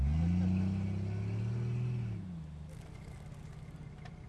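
Vehicle engine revving up in the first second, held there for about two seconds, then eased back down to a low idle.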